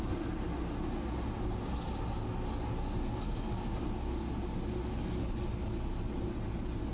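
Diesel railcar running, heard from inside the passenger cabin: a steady, loud, low rumble.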